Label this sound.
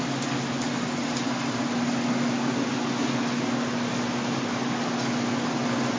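fan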